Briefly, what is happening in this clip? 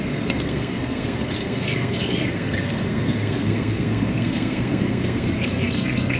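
Small birds chirping in short calls.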